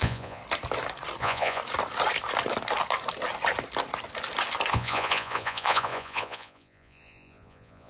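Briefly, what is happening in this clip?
Pork lard being beaten by hand with ice cubes in a plastic bowl: rapid wet squelching, slapping and scraping strokes.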